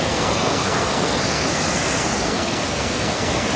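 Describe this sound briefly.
A large waterfall, El Chiflón's Velo de Novia cascade, giving a steady, unbroken rush of falling water heard close to the falls.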